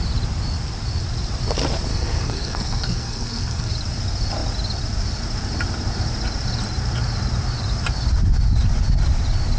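Insects chirring steadily in a high band, over a low rumble, with a few light clicks as a bolt is worked by hand into the engine mount. About seven and a half seconds in, a louder low rumble swells for a second or so.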